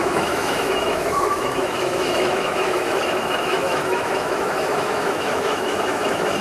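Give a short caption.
Steady mechanical running noise with a constant low hum and a higher whine, unbroken throughout.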